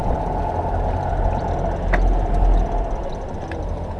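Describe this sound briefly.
Steady low rumble on board a charter fishing boat, the sound of its engine mixed with wind, with a few faint ticks.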